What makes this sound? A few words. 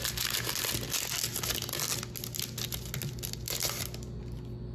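foil wrapper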